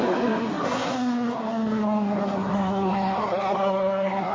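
Ferrari 599XX race car's naturally aspirated V12 engine running on track, its pitch dropping over the first two seconds as the revs fall, then holding steady.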